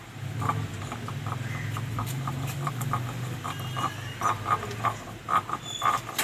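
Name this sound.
tapping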